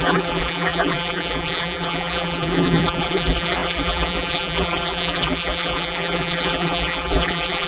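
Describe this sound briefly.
Heavy rain mixed with small hail falling in a steady, dense downpour.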